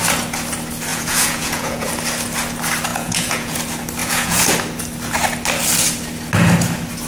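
Cardboard retail box being handled and opened: flaps and tabs rustling and clicking. Near the end the box knocks sharply onto the desk.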